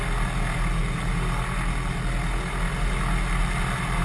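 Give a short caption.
Cessna 182 single-engine propeller plane's piston engine running steadily while the aircraft taxis, with wind and rolling noise.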